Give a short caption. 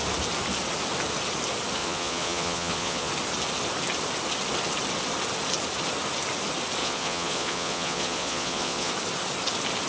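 Steady rain falling.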